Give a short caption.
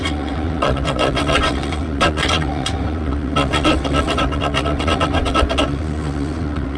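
Small metal file rasping across the sharp fret ends on a bass guitar's rosewood fretboard, in groups of quick strokes with short pauses between, dressing down fret ends left sharp from the factory.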